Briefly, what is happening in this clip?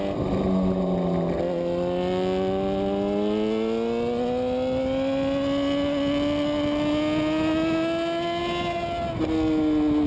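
Motorcycle engine running on the road, its revs climbing under throttle and dropping sharply several times as gears are changed, with steady wind noise over it.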